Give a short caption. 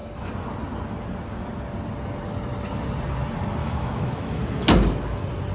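Nissin Cup Noodle hot-water vending machine humming steadily with a few fixed tones while it dispenses hot water into the cup.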